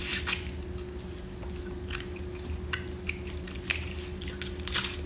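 Eating boiled crawfish close to the microphone: chewing and sucking, with scattered small cracks and wet squishes as gloved hands peel the shells, over a faint steady hum.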